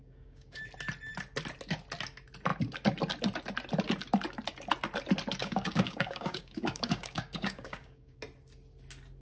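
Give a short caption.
A plastic bottle of sesame dressing shaken hard, the dressing sloshing and the bottle rattling in quick pulses, to mix it before use.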